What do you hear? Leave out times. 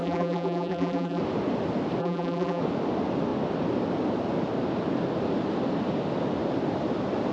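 Surf breaking along a sandy sea beach, mixed with wind on the microphone: a steady rushing noise.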